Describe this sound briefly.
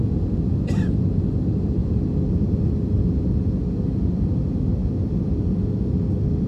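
Steady jet airliner cabin noise at a window seat: the low rumble of engines and airflow with a steady hum running through it, during the approach to landing.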